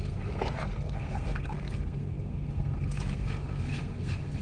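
Water splashing and dripping as a wet mesh fishing net is lifted and shaken in shallow water, in short irregular splashes, over a steady low rumble.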